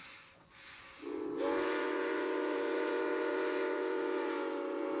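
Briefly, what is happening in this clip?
Southern Pacific six-chime steam whistle on Norfolk & Western 4-8-0 No. 475, sounding a chord of several notes at once.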